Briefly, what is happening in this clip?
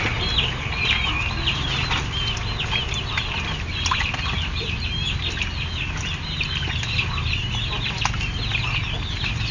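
Ducklings peeping without a break: many short, high-pitched peeps overlapping one another.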